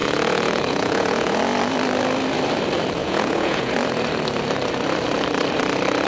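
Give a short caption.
Dirt bike engine running hard, its pitch rising and falling with throttle and gear changes, over a steady rush of wind noise on the microphone.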